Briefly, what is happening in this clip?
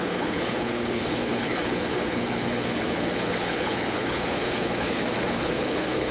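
Cessna 172's piston engine and propeller droning inside the cockpit over a steady rush of airflow, the engine note stepping lower a few times as power is reduced on final approach to landing.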